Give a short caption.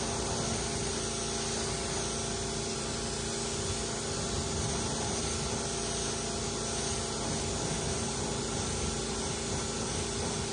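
Pressure washer running steadily, its water jet hissing and spattering against a tire and alloy wheel as the cleaning chemical is rinsed off, over the steady hum of the washer's pump motor.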